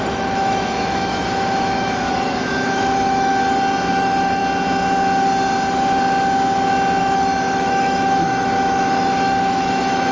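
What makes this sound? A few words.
CNC mill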